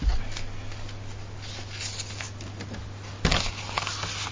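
Paper and cardstock being handled and rustled by hand, with a short knock just after the start and a louder rustle about three and a half seconds in.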